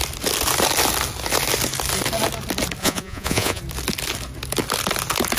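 Footsteps crunching on thin ice and frozen dry oak leaves over a muddy trail: irregular cracking and crinkling with each step.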